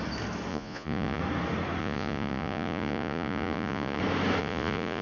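Steady city street traffic noise with a low engine hum, getting a little louder near the end.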